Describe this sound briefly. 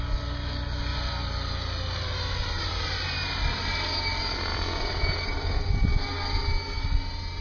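Electric radio-controlled helicopter, a Mikado Logo 600 SE, flying aerobatics overhead: the whine of its rotors and motor glides up and down in pitch as it swoops and passes.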